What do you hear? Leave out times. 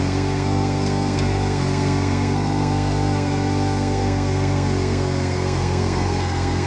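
ATV engine running steadily under way on a rough dirt track, heard close from the machine itself.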